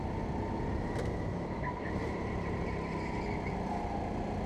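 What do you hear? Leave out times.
Sodi rental go-kart's motor running at racing speed, heard from the driver's seat.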